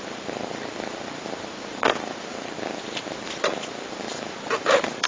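Kitten purring steadily, with a sharp knock about one and a half seconds in and a short cluster of clicks and knocks near the end, the loudest sounds here.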